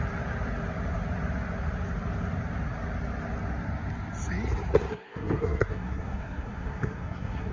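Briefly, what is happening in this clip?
Steady low rumble of railway-station noise with a faint steady hum underneath.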